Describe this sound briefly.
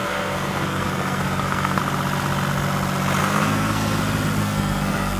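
John Deere 5310 tractor's diesel engine running as the loader tractor drives up and pushes its bucket into a manure pile.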